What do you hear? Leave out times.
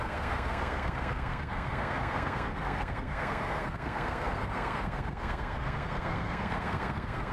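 Steady road traffic: a continuous rush of tyres and engines, with the low hum of single heavier vehicles swelling and fading now and then.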